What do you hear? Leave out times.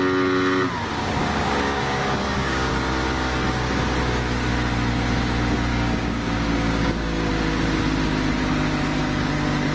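Yamaha 70 hp two-stroke outboard running at high revs, pushing the boat at speed.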